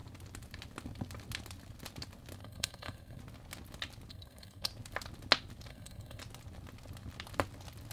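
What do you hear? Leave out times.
An Apple Pencil's plastic tip tapping and stroking on an iPad Pro's glass screen while drawing: irregular light clicks and scratches, with a few sharper taps, over a steady low hum.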